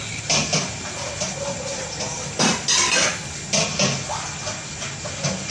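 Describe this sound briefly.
A spoon clinking and tapping against metal kitchenware as sugar is spooned over fried chunks in a stainless-steel mesh strainer: irregular sharp clinks, several in all, with quieter rustling between.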